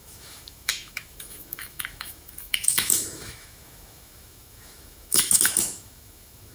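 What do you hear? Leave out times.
Plastic lip gloss tubes being handled and uncapped, with the applicator wands drawn out.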